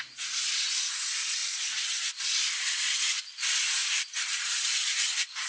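Microfiber towel rubbing over the inside of car window glass: a series of long wiping strokes with short breaks between them.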